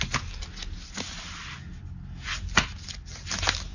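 Vinyl LP jackets in plastic sleeves being flipped through in a crate: a run of light clicks and slaps as records tip against each other, with a longer sliding rustle a little over a second in.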